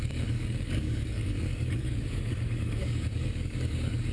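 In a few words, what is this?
motorcycle engine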